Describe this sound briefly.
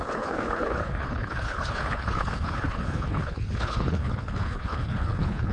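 Wind buffeting the microphone: a loud, steady low rumble with a hiss above it.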